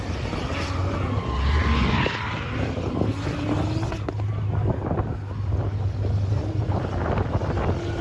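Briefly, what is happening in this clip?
Drift car sliding through a gymkhana course, its engine revving up and down over a continuous scrub and squeal of the tyres.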